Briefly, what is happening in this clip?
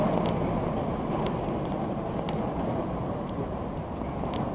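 Vehicle running through city traffic, its engine and road noise easing off.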